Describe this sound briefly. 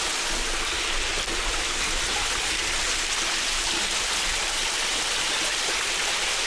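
Running water, a steady stream-like rush and trickle, with some low rumble underneath.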